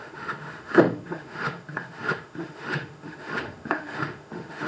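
Homemade wooden hand plane worked quickly back and forth over a wooden board, each stroke a rasping scrape of the blade shaving the wood, about three a second. The stroke about a second in is the loudest.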